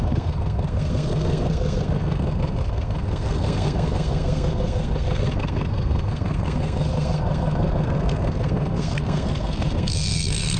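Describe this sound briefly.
Fishing boat's diesel engine running steadily at trolling speed.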